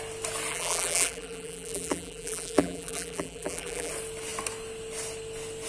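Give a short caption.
Wooden spoon stirring thick chickpea-flour batter in a stainless steel bowl.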